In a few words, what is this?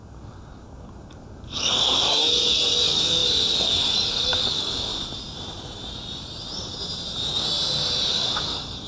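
quadcopter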